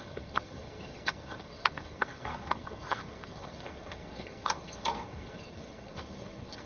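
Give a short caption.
Scattered light clicks and taps of small objects being handled.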